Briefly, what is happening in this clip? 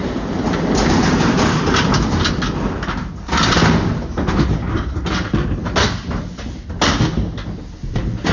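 Accordion hurricane shutter being slid shut along its track: a rolling rattle of the folding blades.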